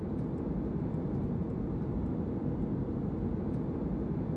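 Boeing 737-800 cabin noise heard from a window seat: its jet engines and the airflow make a steady low rumble with no change in pitch.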